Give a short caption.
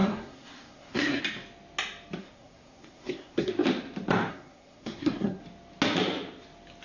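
Irregular knocks and clunks of kitchen things being handled, the later ones from a countertop blender's jar and lid being set and locked in place.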